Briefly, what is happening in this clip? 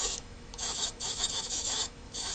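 Small blue hobby micro servos whirring in short, raspy bursts of gear noise as they are driven back and forth.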